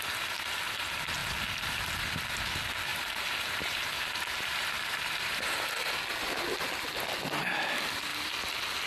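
Burgers topped with Stilton sizzling in a metal mess tin beside a wood campfire: a steady faint hiss with scattered small crackles, and one louder brief noise about seven and a half seconds in.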